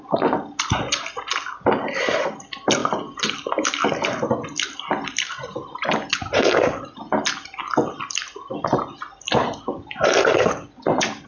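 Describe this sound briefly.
Wet squelching and sloshing of fingers mixing rice with thin curry on a metal plate, with many short close-up smacks and clicks of eating by hand.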